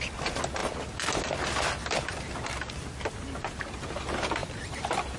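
Footsteps and scattered knocks on a bamboo platform's plank deck as a man moves about and handles a long pole, over a low steady hum. The knocks are densest between about one and two seconds in.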